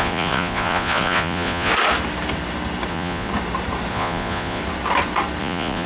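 A few scattered light clicks and taps of Hanukkah candles being handled, taken from their cardboard box and pushed into the holders of a menorah. The sharpest tap comes about two seconds in, with a faint steady hum underneath.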